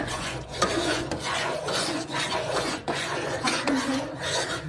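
Steel ladle scraping around an aluminium pot while stirring cooking pineapple jam, in repeated rasping strokes about two a second.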